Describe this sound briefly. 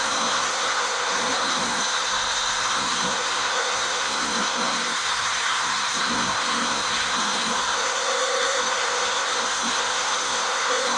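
CNC router spindle running at steady speed while its 1/4-inch V-bit engraves lettering into aluminium sheet: a constant high-speed whine over a steady hiss of cutting.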